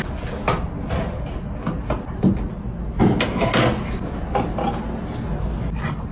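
Plastic detergent bottles and soft refill pouches being handled and set down on a countertop: scattered light knocks and rustles, the sharpest knock a little past the middle.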